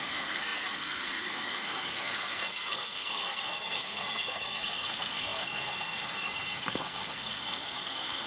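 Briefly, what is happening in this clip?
Handheld electric power saw cutting wood.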